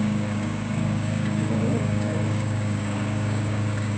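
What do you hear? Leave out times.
Two puppies play-wrestling in grass, heard only as faint scuffles and a few brief small sounds over a steady low machine hum.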